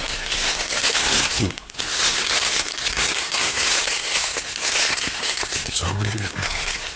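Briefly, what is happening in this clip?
Paper sandwich wrapper crinkling and crumpling close to the microphone as a biscuit is folded back up in it.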